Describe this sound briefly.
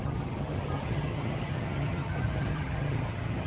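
Road traffic in a jam on a multi-lane highway: a steady rumble of idling and slowly moving vehicle engines and tyres.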